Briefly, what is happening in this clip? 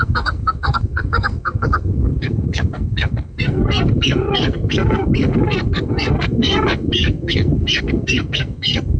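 Chukar partridge calling.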